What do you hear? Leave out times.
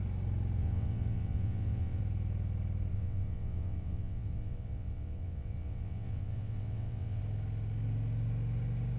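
Touring motorcycle's engine running steadily while riding along a winding road, heard from the rider's seat.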